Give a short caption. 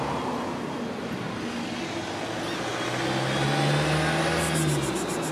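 A car passing on the street.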